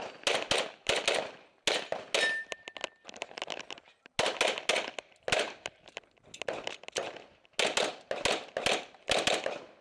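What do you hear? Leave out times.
Handgun fired rapidly in pairs and short strings, with brief pauses between strings, as the shooter runs a timed practical-shooting course of fire.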